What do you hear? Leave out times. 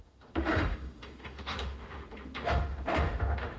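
Irregular metal knocks, clunks and scrapes as a stationary exercise bike's handlebar is fitted into its post and fastened with its knob.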